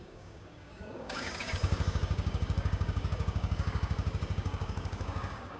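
The old-model Yamaha NMax 155 scooter's single-cylinder engine is started on its conventional electric starter, without the Smart Motor Generator, about a second in. It then idles with a fast, even beat before dying away near the end.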